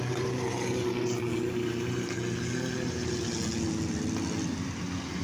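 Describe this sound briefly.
Off-road jeep engines running as the jeeps drive through a shallow, rocky river, with a wide hiss of splashing water and wind under the engine note.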